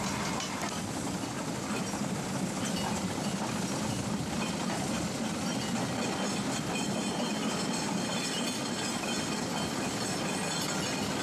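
Aveling and Porter 10-ton F-type steam roller running, a steady mechanical clatter from its engine and gearing with rapid fine ticking.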